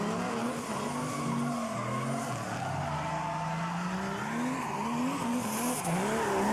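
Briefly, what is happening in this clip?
Two drift cars, a Toyota GT86 and a BMW E46 3 Series, sliding in tandem: their engines rev hard and bounce up and down over and over, over the squeal and hiss of tyres skidding sideways.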